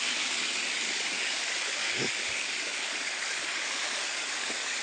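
Stream water rushing steadily as it spills down a small cascade over rocks, with one brief knock about two seconds in.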